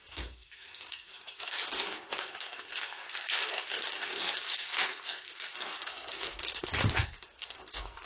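Crinkly plastic packaging being handled, crackling irregularly for several seconds, with a soft thump about six and a half seconds in.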